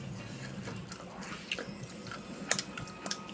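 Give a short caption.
A person chewing a mouthful of kimchi fried rice, with small wet mouth noises and a few sharp clicks.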